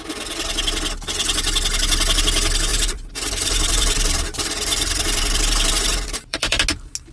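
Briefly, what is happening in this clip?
A wood chisel paring and splitting chips off an oak block to rough out a mallet handle: about a dozen short strokes, each a rapid run of fine crackling clicks.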